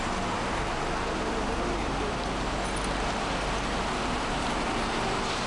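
Steady rushing background noise on a rail station platform, even throughout with no distinct events.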